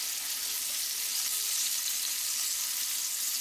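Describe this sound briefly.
Marinated fish pieces shallow-frying in hot oil in a non-stick pan: a steady sizzle, with a wooden spatula now and then turning the pieces.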